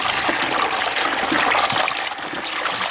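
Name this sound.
pouring water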